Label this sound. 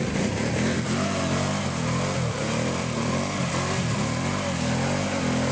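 ATV engine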